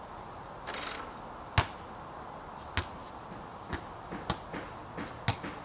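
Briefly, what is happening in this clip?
Basketball bouncing on a backyard court.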